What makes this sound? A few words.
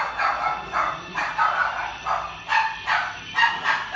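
animal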